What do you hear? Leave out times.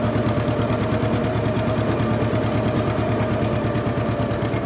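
John Deere 630's two-cylinder engine pulling a plow under load, with a rapid, steady popping exhaust beat.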